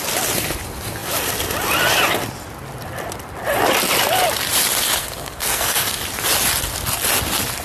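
A scale RC rock crawler driven in short throttle bursts over rocks and dry leaves, its small electric motor and gears whirring in brief rasps mixed with leaf rustling. The rasps come about every half second, with a quieter lull a little before the middle.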